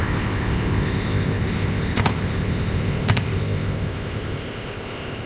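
Pickup truck engine running steadily, its hum dropping lower about three and a half seconds in. Two sharp clicks come about a second apart near the middle.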